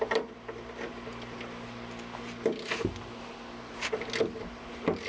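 A few scattered sharp metallic clicks and clinks from a socket and the shroud bolts being handled under a truck, over a steady low hum.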